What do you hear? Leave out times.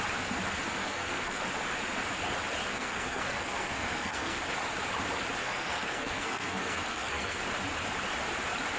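Flowing stream water rushing steadily, with a thin, steady high-pitched tone above it.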